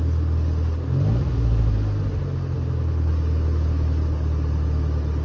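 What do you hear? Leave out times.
Toyota Glanza EP91 engine idling steadily.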